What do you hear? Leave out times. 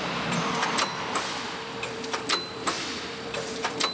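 Roll-film zipper bag-making machine running.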